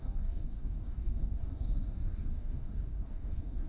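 Wind rumbling on the microphone, with a faint high-pitched trill that comes and goes twice.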